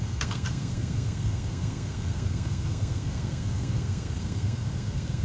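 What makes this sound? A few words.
keyboard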